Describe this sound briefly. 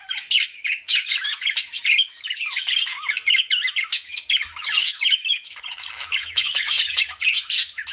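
Budgerigar chatter: a loud, unbroken stream of rapid chirps, clicks and squawky warbling notes.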